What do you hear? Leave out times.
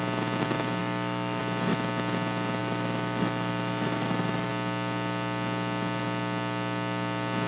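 Steady electrical mains hum, a buzz with many even overtones in the recording's audio.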